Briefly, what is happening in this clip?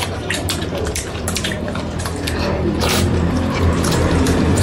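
Close-miked eating sounds: fingers squishing rice and curry together on plates and mouths chewing, with many small wet clicks and smacks.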